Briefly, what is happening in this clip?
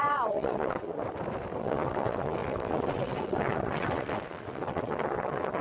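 Heavy sea surf churning and crashing into a rocky inlet, a loud continuous wash of water mixed with wind buffeting the microphone.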